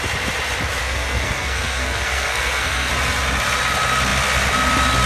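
Cat skid steer's diesel engine running under load as it plows snow, getting louder about half a second in. Near the end a backup alarm gives two long, even beeps.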